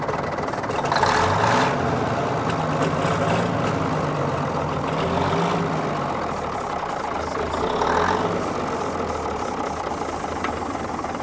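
Cummins diesel engine of a 1966 Diamond REO dump truck running rough on ether sprayed into its intake, its speed rising and falling unevenly. The engine is not primed with fuel, so it is kept going only by the starting fluid.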